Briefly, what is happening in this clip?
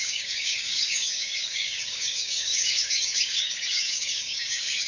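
A flock of lovebirds chattering without a break: a dense, overlapping mass of shrill, high chirps and squeaks.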